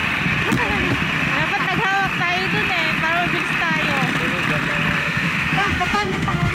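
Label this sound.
rail trolley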